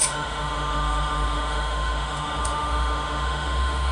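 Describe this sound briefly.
Hydraulic press running with a steady motor hum as its plate slowly crushes a wire-mesh cylinder.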